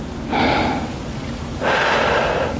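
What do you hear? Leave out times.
A woman breathing slowly and audibly through the nose while holding a yoga pose.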